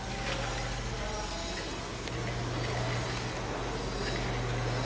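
Tablet and capsule bottle packing line running: the conveyor and wheel-type capping machine give a steady low motor hum under even mechanical noise, with a few faint clicks.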